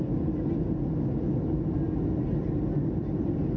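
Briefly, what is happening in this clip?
Steady cabin drone of a Boeing 737 airliner in flight, heard inside the cabin by the wing: engine and rushing-air noise, heavy and low.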